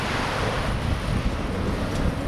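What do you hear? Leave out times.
Steady rush of wind on a microphone mounted on a moving bicycle, mixed with the rolling noise of riding on the path.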